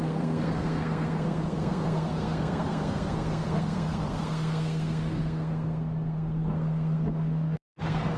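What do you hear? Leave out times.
A vehicle engine running at a steady speed under a loud rush of wind on the microphone.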